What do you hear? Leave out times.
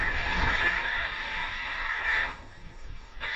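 Electric RC truck running on loose gravel and sand: its brushless motor whines and the tyres scrabble, swelling and fading as it drives about.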